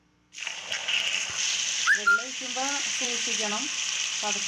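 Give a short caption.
Water poured into hot caramelised sugar in a nonstick pan, hissing and spluttering loudly: the burnt-sugar syrup stage of a plum cake.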